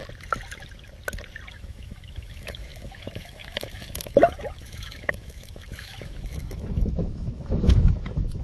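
Water lapping and trickling at the water's edge, with scattered small clicks and taps and a short rising squeak about four seconds in.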